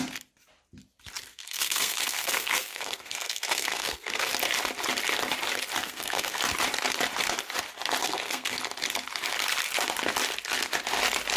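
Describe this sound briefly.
Clear plastic piping bags packed with cut drinking-straw pieces and beads being squeezed and handled, giving a dense, crisp crinkling and crackling of plastic.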